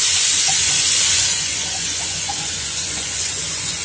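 Finely chopped vegetables (onion, capsicum, carrot, beans) sizzling as they hit hot refined oil in a kadhai: a steady hiss that eases off a little after about a second and a half.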